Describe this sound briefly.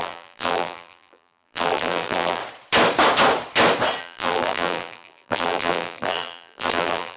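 Two semi-automatic pistols, a Beretta PX4 Storm and a Smith & Wesson 1911, firing side by side: a long string of sharp shots at an uneven pace, sometimes overlapping, each with a brief ringing tail.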